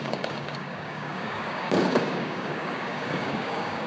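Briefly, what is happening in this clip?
Aerial fireworks bursting.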